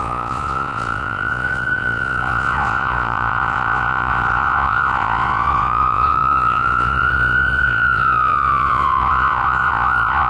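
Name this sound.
siren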